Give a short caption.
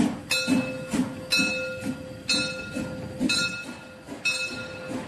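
Narrow-gauge steam tank locomotive 99 2322 working its train past at low speed.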